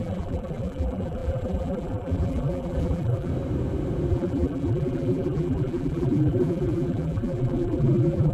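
Jet airliner engines idling, heard from inside the cabin as a steady low rumble with a constant hum. The rumble swells slightly louder in the second half.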